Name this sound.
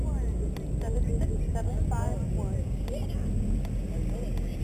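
car engine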